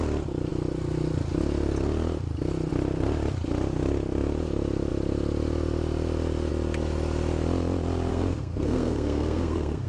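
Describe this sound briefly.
Yamaha Raptor 700 ATV's single-cylinder four-stroke engine running under way.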